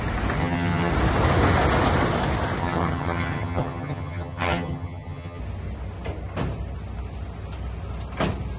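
Heavy diesel earthmoving machinery working: a steady low engine rumble with a louder rushing swell about a second in, then three sharp metal clanks roughly two seconds apart.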